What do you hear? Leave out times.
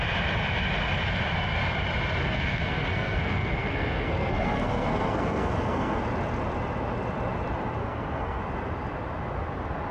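Avanti West Coast Pendolino electric train passing at speed: a steady rush of wheels on rail and air, with a high whine that sinks slowly in pitch.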